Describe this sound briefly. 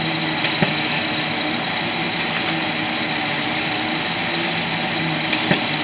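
Krones tray loader and shrink wrapper running, packing cans into six-pack trays: a steady din of chain conveyors and drives with a steady high whine throughout.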